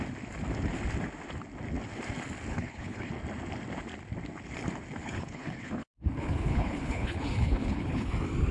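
Water churning and bubbling in a small boiling hot-spring vent, mixed with steady wind noise on the microphone. The sound breaks off briefly about five and a half seconds in.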